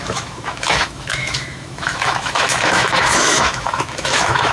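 Rustling and handling noises: a few short clicks, then a longer rustle about two seconds in, as a stitching project is taken out and handled.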